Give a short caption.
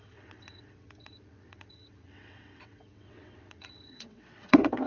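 Electric trolling motor humming low and steady while its handheld remote gives several short beeps as the boat is slowed.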